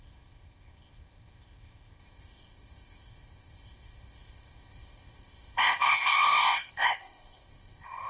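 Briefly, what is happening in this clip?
Red junglefowl crowing.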